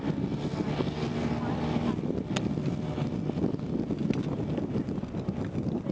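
The Zenoah G-62 two-stroke gasoline engine of a large RC Cessna 182 model runs steadily at taxi power, turning a three-bladed carbon propeller as the plane rolls across grass.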